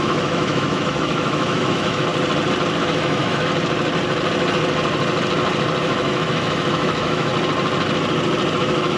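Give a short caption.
1957 Kiekhaefer Mercury Mark 75 straight-six two-stroke outboard motor running under way.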